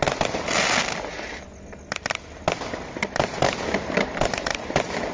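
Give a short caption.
Three 20-shot consumer fireworks cakes firing together.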